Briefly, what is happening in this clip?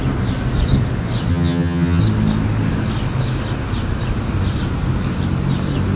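City street ambience.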